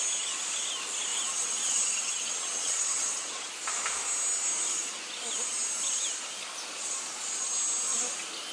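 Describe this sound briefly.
Insect chorus of the rainforest.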